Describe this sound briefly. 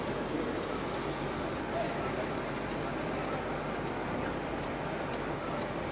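Conventional metal lathe running under cut: the spindle and gearing make a steady machine noise while the tool turns a metal ring held in the chuck, with a hissing from the cut that swells and fades.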